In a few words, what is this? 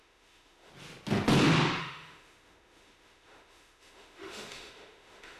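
breakfall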